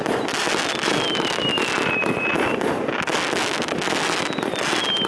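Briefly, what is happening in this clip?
Ghettoblaster firework combination box (cake) firing a continuous barrage of shots and crackling star bursts.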